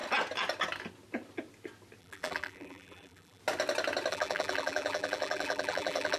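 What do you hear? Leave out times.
Homemade balloon-diaphragm Stirling engine running on a hot plate.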